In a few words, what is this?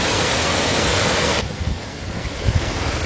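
waterfall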